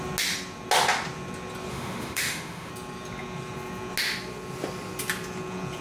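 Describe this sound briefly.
Diagonal side cutters snipping wire ends off the wire that binds a compressed door spring.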